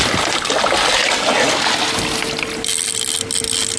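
Water splashing and trickling as a large striped bass thrashes at the surface and is scooped into a landing net at the side of a boat.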